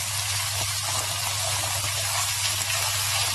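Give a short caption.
Boiled white chickpeas frying in hot oil with browned onions in a nonstick wok: a steady sizzling hiss, with light scrapes of the spatula as they are stirred.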